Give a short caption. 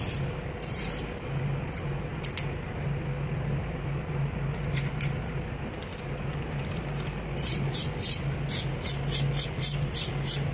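Ratchet from a budget VEVOR socket set clicking as its handle is swung back and forth. It goes in short runs of quick clicks.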